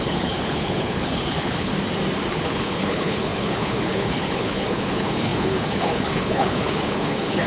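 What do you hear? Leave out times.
Steady airliner flight-deck noise in flight: an even rush of airflow and air-conditioning over the engines' hum, unchanging throughout.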